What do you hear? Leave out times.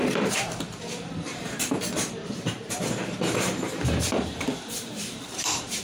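Hammer blows on a metal rod set against the cast end plate of a 1 HP monoblock pump motor, knocking it loose round its rim.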